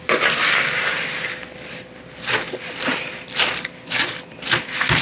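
Hands mixing a thick, crumbly peanut butter and pretzel-crumb crust in a plastic bowl: irregular rustling noises with a few sharp clicks.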